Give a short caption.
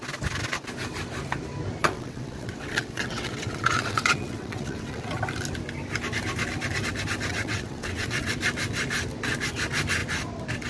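Sandpaper rubbed by hand along the edges of jigsaw-cut plywood letters, in short, uneven back-and-forth scraping strokes, smoothing the rough cut edges.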